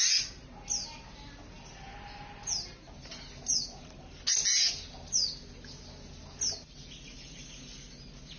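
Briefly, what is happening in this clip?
Male black-naped monarch calling with a harsh, rasping call given in short series.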